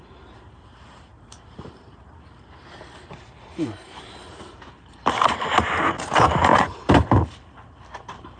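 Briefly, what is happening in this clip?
Cardboard shoe box being handled and opened.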